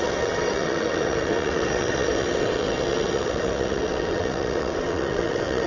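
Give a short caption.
Boeing 737's jet engines running with a steady rushing noise and a high whine over it.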